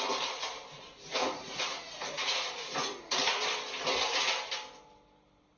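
The door seal's thin wire clamp spring clattering and scraping against the stainless steel washing machine drum as it is fought into place and slips. The clatter comes in about three loud bouts and stops about four and a half seconds in.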